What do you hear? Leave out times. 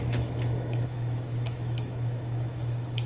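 Steady low hum with a few light clicks and taps scattered through it.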